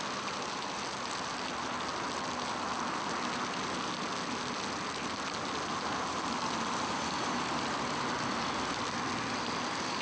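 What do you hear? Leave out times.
Fountain water falling in a curtain and splashing into its stone basin, a steady rush, with road traffic passing behind it and swelling now and then.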